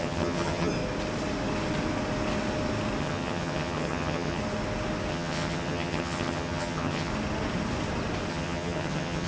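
Steady, loud workshop machinery noise with a constant hum and a few scattered clicks.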